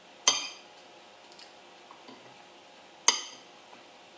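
A metal fork striking a plate twice, about three seconds apart, each a sharp clink with a short ring.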